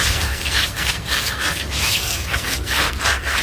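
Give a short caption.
Gloved hands rubbing a dry spice mix into raw lamb shoulders on a metal tray.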